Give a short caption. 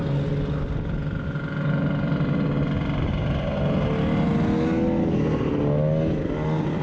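Several vintage two-stroke snowmobile engines running as a line of snowmobiles on wheel kits drives past on pavement. The engine pitch slides up and down in waves as each machine goes by.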